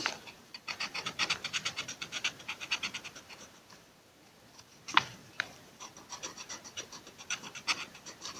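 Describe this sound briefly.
Coloured pencil scratching on paper in runs of quick, short strokes, faint, with a few louder sharp clicks now and then.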